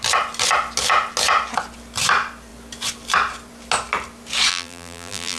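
Chef's knife slicing through an onion and knocking on a wooden cutting board, a crisp cut about two times a second, then fewer and fainter cuts over the last couple of seconds.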